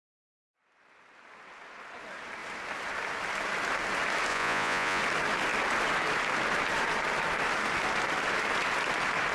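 A large audience applauding. The clapping rises out of silence about half a second in and grows to a steady level by about four and a half seconds in.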